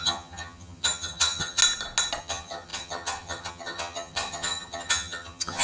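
Metal spoon stirring a thin sauce in a glass measuring cup, clinking against the glass in quick repeated taps, with a short pause about half a second in.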